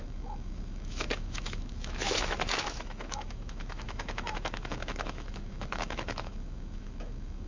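A female Barrow's goldeneye's feet tapping and clicking as it walks on a slippery tabletop and a hard floor, in several short runs of quick clicks.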